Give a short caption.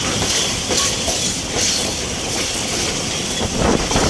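Freight train of open-top wagons rolling past, its wheels clattering over the rail joints.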